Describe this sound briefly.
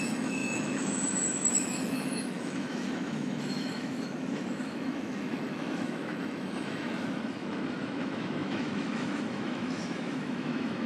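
BNSF intermodal freight train's cars rolling past, a steady loud rumble and rattle of wheels on rail.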